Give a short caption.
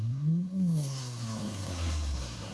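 Rally cars on tarmac stages, engines revving hard and changing gear as they pass, in a run of short clips cut together; the first is a Mk2 Ford Escort. The pitch climbs and drops again and again.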